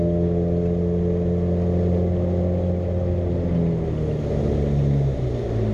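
Small outboard motor pushing a canoe at full throttle, running steadily, then dropping in pitch as it slows about four seconds in.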